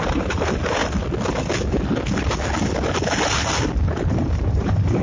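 Motor scooter on the move: wind buffeting the microphone over the engine and road rumble, with a brief rush of hiss about three seconds in.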